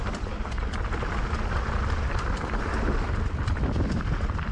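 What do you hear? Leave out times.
Wind buffeting an action camera's microphone during a fast mountain-bike descent on a dirt trail, with tyres rolling over the ground and frequent small rattles and clicks from the bike.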